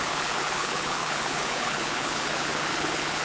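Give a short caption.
High-pressure water jets of a rotating undercarriage washer spraying against a car's underbody.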